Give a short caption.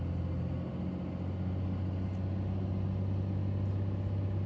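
Steady low drone of a vehicle's engine and road noise heard from inside the cab while driving, with a few faint clicks and rattles.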